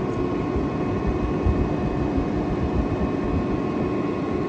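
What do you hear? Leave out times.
Electric radiator cooling fan on a truck, run straight off the battery with its control wire touched to ground.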